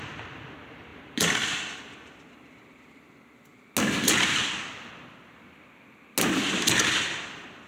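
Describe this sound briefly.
Aerial fireworks shells bursting overhead.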